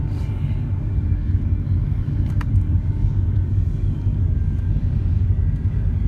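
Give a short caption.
Steady low rumble of a car driving on the road, with tyre and engine noise heard from inside the cabin.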